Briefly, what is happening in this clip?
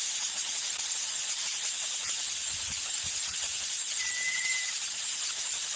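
A steady, high-pitched hiss.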